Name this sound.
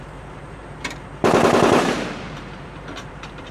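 machine gun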